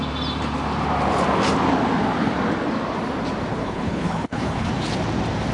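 Road traffic noise: a steady rumble of engines and tyres, swelling as a vehicle passes about a second or two in.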